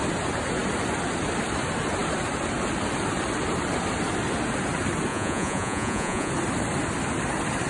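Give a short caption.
Whitewater rapids of a fast river pouring over rocks: a loud, steady rushing of water.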